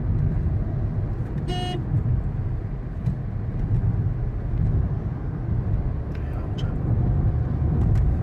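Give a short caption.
Road and engine noise heard inside a moving car's cabin at highway speed: a steady low rumble that swells and eases a little.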